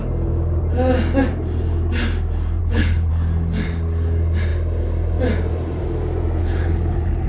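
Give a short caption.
A group of men laughing in bursts, with gasping, breathy laughs between short voiced ones.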